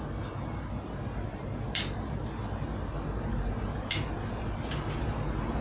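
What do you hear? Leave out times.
Bonsai scissors snipping elm twigs.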